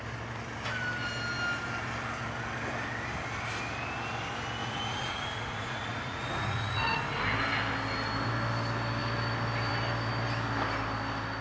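Diesel passenger locomotive running and throttling up: its engine note steps up about six and a half seconds in, under a high whine that rises steadily in pitch.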